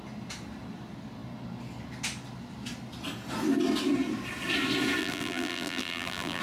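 Toilet flushing: after a few light clicks, a burst of water about four seconds in, then steady rushing water.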